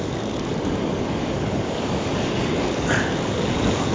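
Ocean surf washing and breaking over breakwater rocks, a steady noise with wind buffeting the microphone.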